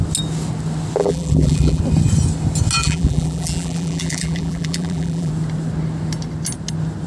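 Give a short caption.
Small metal parts of a folding survival multi-tool clicking and clinking in the hands as the axe head is taken off the handle and the saw blade fitted. A steady low hum runs underneath.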